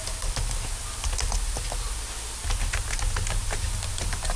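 Computer keyboard keys clicking in an irregular run of keystrokes as a terminal command is typed, over a low steady hum.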